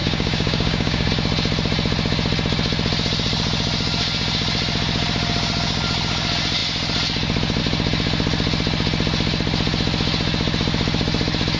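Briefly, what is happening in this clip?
Large table circular saw ripping sengon wood into battens: a steady low drive hum with a hissing, whining cutting noise that swells each time the blade goes through the board.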